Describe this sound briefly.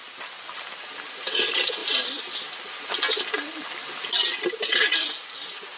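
Small whole crabs sizzling in oil in a steel wok as they are stir-fried.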